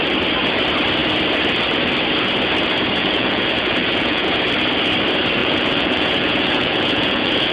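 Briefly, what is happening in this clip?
Cabin noise of a small propeller airplane in flight: the engine and propeller running steadily, a constant loud hum with a few faint steady tones and no change in pitch.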